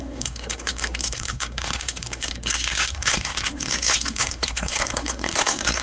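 Foil Yu-Gi-Oh! booster pack wrapper being torn open and crinkled by hand: rapid, dense crackling of the foil, with a sharper loud crack near the end as the wrapper is pulled apart.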